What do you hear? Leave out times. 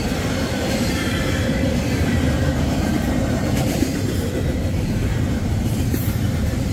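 Double-stack intermodal freight train's well cars rolling past close by: a steady rumble and clatter of steel wheels on the rails, with faint thin high-pitched wheel squeal over it.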